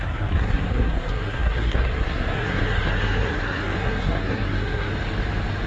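Steady low mechanical rumble, like an engine running, with a haze of noise over it.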